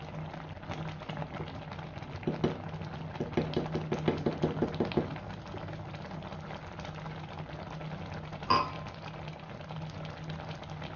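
Thick fruit pulp bubbling and popping in a clay pot with the heat off, still boiling from the pot's stored heat, while a wooden spatula stirs through it. A steady low hum runs underneath, and a single sharp knock comes about three-quarters of the way through.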